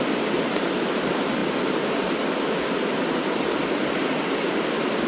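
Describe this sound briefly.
Steady rush of river water running over a shallow, stony bed.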